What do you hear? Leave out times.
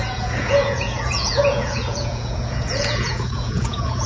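Outdoor birdsong: several small birds chirping with quick falling notes, over a short low note that repeats regularly and a steady low hum.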